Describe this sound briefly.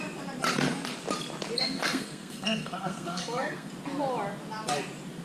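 People's voices talking, with scattered sharp clicks and knocks throughout.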